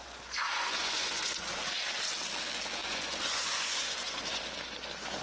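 Tomato wedges and scrambled eggs sizzling in a hot wok: the frying starts suddenly just under half a second in, swells and eases a couple of times, and dies down toward the end before cutting off.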